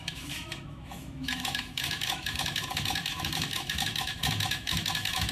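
Romy sewing machine stitching through thick cloth, its cam screws freshly set straight and forming good stitches. It gives a few single clicks, then about one and a half seconds in runs up to a fast, even clatter.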